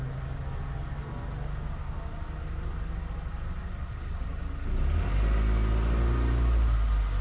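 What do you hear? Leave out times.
Car driving on a road.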